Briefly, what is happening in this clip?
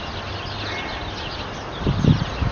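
Outdoor ambience of small birds chirping continuously.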